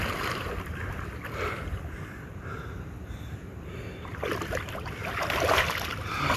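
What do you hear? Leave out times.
Lake water lapping and splashing close to the microphone as a snorkeler swims up.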